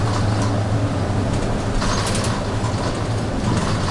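City bus running steadily on the road, heard from inside the cabin near the front: a low, even engine hum with scattered rattles and clicks from the bus's fittings.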